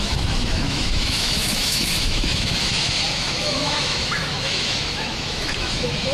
Soundscapes > Urban
20251118 CasaBloc MiaRosalia
Urban Ambience Recording in collab IE Tramunta, Barcelona, Novembre 2025. Using a Zoom H-1 Recorder. In the context of "Iteneraris KM.0" Project.
Ambience, Urban, SoundMap